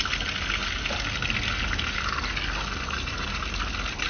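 Water pouring steadily from an outdoor wall tap and splashing, starting suddenly just after the start.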